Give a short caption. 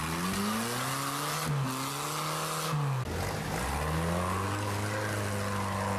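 Engines of UAZ-469 and GAZ-69 off-road 4x4s revving up and down repeatedly under load while driving through mud. The sound is in several short takes that change abruptly.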